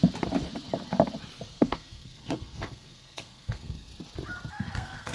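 Scattered knocks and clicks of footsteps and handling in a wooden house, with short animal calls.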